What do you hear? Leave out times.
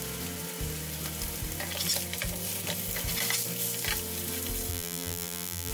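Beef-and-pork hamburger steak patties sizzling in butter in a frying pan, a steady crackle with sharp spattering pops.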